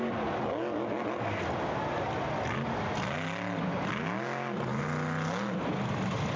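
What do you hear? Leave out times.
Mega truck's engine revving hard again and again.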